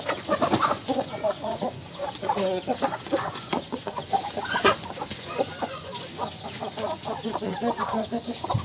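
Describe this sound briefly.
A flock of chickens clucking continuously as they feed, many short overlapping calls.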